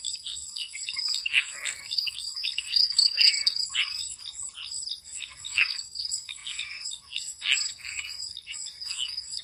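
Night chorus of frogs giving irregular short calls over the steady, high, pulsing trill of crickets.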